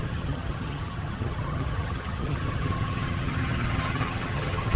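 City street traffic: a steady low engine rumble of motorbikes and cars that grows louder about two and a half seconds in.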